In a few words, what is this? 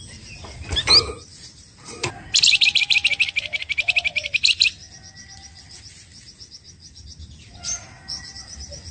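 songbird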